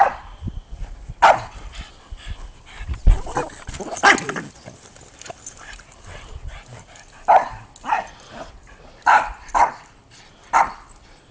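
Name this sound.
dog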